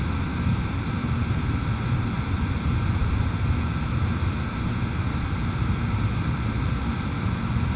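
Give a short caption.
Steady, loud background rumble with a few thin, constant high whines over it, a machine-like hum such as a fan or motor close to the microphone.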